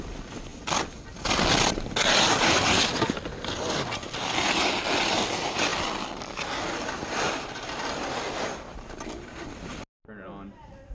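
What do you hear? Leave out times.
Skis sliding and scraping over snow on a downhill run.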